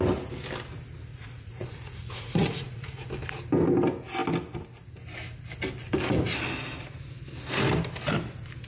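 Footsteps on new wooden stair treads: a handful of uneven thuds, often in pairs, with some rubbing between them.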